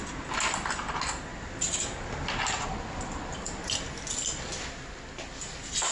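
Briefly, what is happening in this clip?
Small metal binder clips and an eraser being handled and lifted out of a plywood organizer tray, clicking and clattering against the wood in several short bursts.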